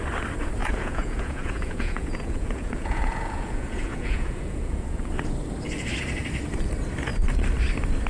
Thomayerovy Sady, soundscape with icescaters
winter days with woodpecker and poeple scating on the Vltava river
prague favourite sounds